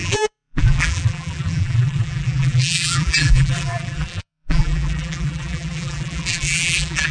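Leaves and twigs of a small tree rustling in two short bursts as hands push through the branches, with a few light snaps, over a low steady rumble. The sound drops out completely twice, briefly.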